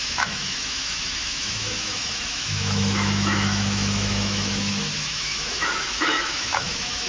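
Automatic coffee capsule filling machine running, with a steady hiss throughout. A motor hum starts about two seconds in and stops a couple of seconds later, and there are a few sharp mechanical clicks, one near the start and two close together near the end.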